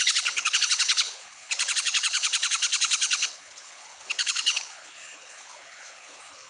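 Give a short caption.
Baby sun conure chick giving rapid, pulsing food-begging calls while being syringe-fed.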